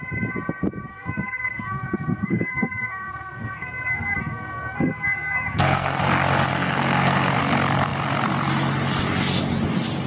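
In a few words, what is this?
aircraft engine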